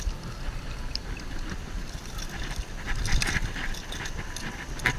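Wind rumbling on the microphone with light water splashing, and a few sharp clicks toward the end as pliers work the needlefish lure's hooks free of a hooked bluefish.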